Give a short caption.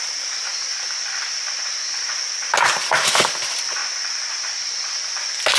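About nine sharp knocks at irregular intervals, some in quick pairs, over a steady high-pitched drone of insects.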